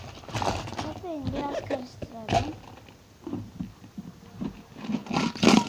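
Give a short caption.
Close handling noise.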